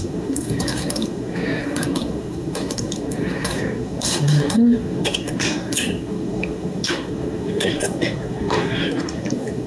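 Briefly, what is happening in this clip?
Cooked shellfish being peeled and cracked by hand: scattered small crackles and snaps of shell.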